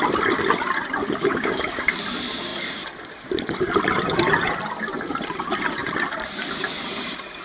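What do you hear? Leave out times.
Scuba diver breathing through a regulator underwater in a slow, steady rhythm.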